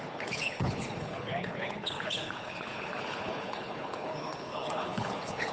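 Table tennis ball clicking and bouncing in a large sports hall: a handful of sharp taps, the loudest about half a second in, over a steady murmur of voices.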